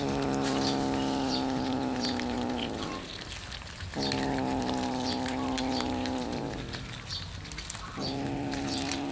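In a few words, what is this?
cat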